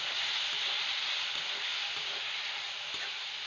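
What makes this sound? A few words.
frying food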